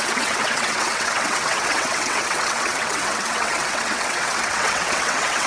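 Shallow creek water running steadily over a gravel bed, a continuous even rush with no single splashes standing out.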